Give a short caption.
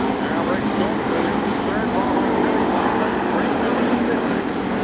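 A pack of WISSOTA Street Stock race cars at racing speed on a dirt oval, their V8 engines running together in a loud, steady din.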